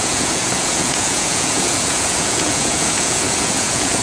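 Wood campfire burning: a steady hiss with a couple of faint crackles.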